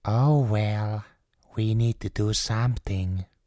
Speech > Solo speech
oh well we need to do something
calm, human, male, man, voice